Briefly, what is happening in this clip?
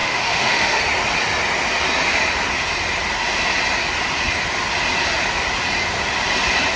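A train approaching and passing close by.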